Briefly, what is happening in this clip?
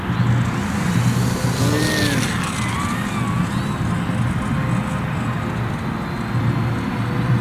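HobbyZone Apprentice STOL S ultra-micro RC airplane's small electric motor and propeller whining in flight, the pitch rising and falling several times as it moves about, over steady low outdoor background noise.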